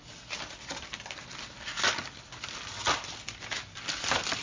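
Packaging being handled on a tabletop: rustling and crinkling, with two sharp knocks about a second apart, the first about two seconds in.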